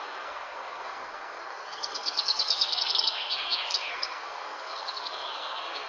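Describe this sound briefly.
Small birds chirping, with two longer rapid trills, over a steady background hiss.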